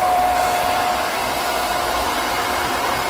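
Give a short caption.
Handheld hair dryer running steadily during a blow-dry, the rush of air carrying a constant whine from its motor.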